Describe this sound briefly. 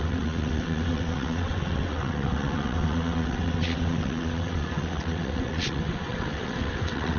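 Caterpillar 320D hydraulic excavator's diesel engine running steadily as the machine works.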